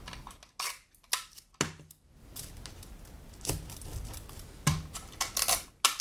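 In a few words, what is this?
aluminium foil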